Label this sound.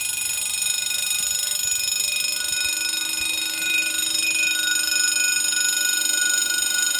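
crossing bell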